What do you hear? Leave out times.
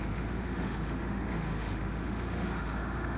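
A tractor's diesel engine idling steadily.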